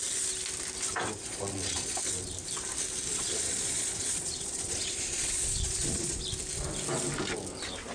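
Dry straw and chaff rustling and crackling as it is handled and pulled out by hand from a combine harvester's housing, dying away near the end.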